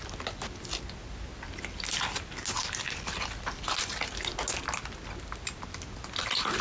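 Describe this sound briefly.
Orange slime being squeezed, pulled and torn by hand, giving irregular sticky pops and crackles.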